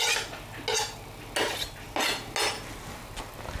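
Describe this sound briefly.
Knife blade scraping chopped sorrel off a plastic chopping board into a saucepan.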